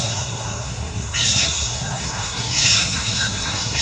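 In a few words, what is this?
animal call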